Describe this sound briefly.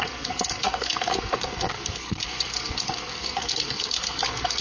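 Steady rain falling on a patio, with many close, sharp drip taps.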